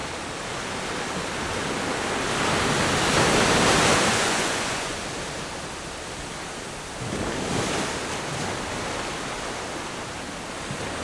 芹壁村, Beigan Township - Sound wave
Sound wave
Zoom H6 +Rode NT4
馬祖列島 (Lienchiang), 福建省, Mainland - Taiwan Border, 13 October 2014